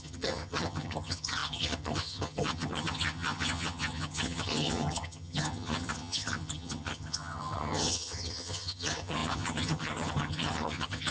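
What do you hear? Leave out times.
Close-miked eating sounds: a person chewing and biting food, with dense wet mouth clicks and smacks.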